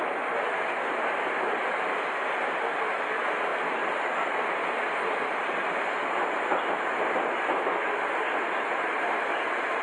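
Tashkent metro train running between stations, heard from inside the carriage: a steady, even running noise of wheels on the rails.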